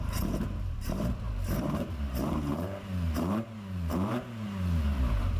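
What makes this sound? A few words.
car engine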